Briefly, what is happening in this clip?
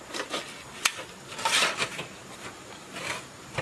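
Hands pulling and working the tangled wiring and metal terminal parts of an old rusted generator: irregular clicks, rattles and short rubbing scrapes of wire on metal.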